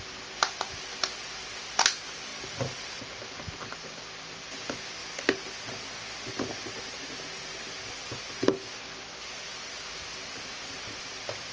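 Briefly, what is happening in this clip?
Irregular light clicks and knocks of a plastic Gary Fong Collapsible Lightsphere flash diffuser being handled, its collapsible body squeezed and its dome cap fitted.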